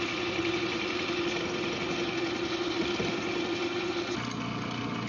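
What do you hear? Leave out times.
Milling machine running as an end mill cuts across a welded aluminium cylinder head under coolant, machining it flat, with a steady tone.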